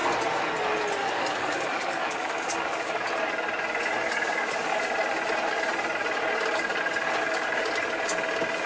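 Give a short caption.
Tractor engine running as the tractor drives along, heard from inside the cab, its pitch drifting slowly up and down.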